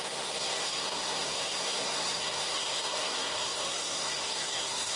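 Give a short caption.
DeWALT table saw with a 24-tooth ATB blade running steadily while cutting a wooden tenon in a tenon jig.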